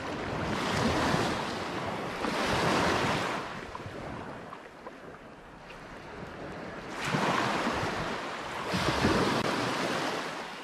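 Gulf of Mexico surf breaking and washing up the beach. It swells and fades in four surges, two early and two late, with a lull between them.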